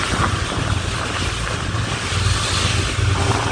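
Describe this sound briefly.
Motor boat underway, its Evinrude outboard engines droning steadily under wind noise on the microphone and the rush of water past the hull.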